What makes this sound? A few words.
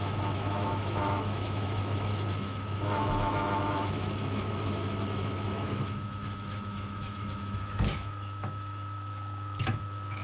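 lathe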